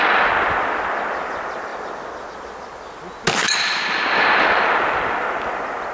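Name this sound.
gunshot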